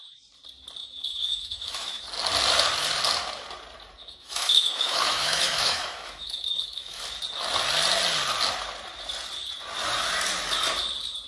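Motorised plastic toy whirring through its gears in four repeated swells, about two and a half seconds apart, each rising and falling in pitch, over a steady high whine.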